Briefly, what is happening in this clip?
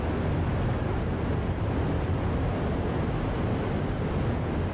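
Jet engine running with a high turbine whine that rises slightly.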